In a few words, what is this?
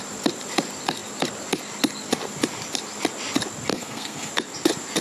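hand pick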